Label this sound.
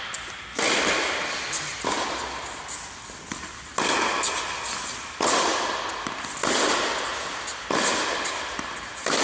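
tennis ball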